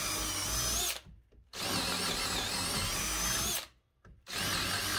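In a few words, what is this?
cordless drill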